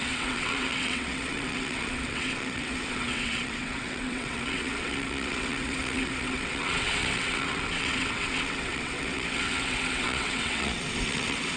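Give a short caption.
Jet ski engine running steadily under way, over rushing water and wind noise.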